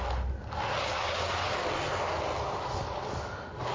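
Model railway coaches rolling along newly laid track as they are pushed by hand to test it: the wheels run on the rails in a steady rolling rattle. The sound drops away briefly about half a second in and again near the end, where the rake stops and reverses direction.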